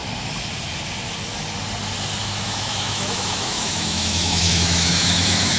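Traffic noise: a steady low engine hum with a hiss of tyres on wet pavement that swells about three and a half seconds in.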